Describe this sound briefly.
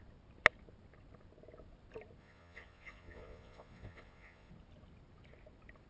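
Underwater ambience: scattered clicks and crackles.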